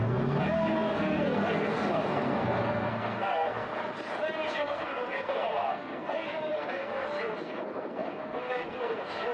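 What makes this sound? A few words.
gunfire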